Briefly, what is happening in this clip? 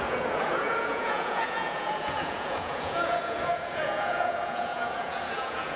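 Live women's basketball game in a large, echoing gym: voices calling and talking over the play, with a basketball bouncing on the hardwood court.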